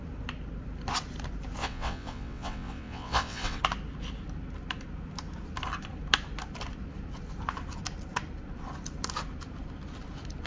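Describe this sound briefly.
Hands handling plastic toy packaging: scattered clicks and crinkles from a clear plastic blister pack and bag.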